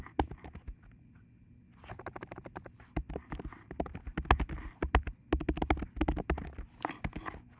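Typing on a computer keyboard: a quick run of key clicks, a pause about half a second in, then a longer, fast run of keystrokes.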